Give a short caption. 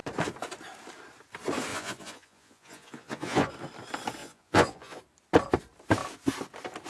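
Handling noise of gear being loaded into a car's cargo area, with a carpet-covered floor panel laid in place: irregular scrapes, rustles and knocks.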